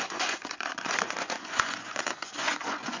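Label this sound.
balloons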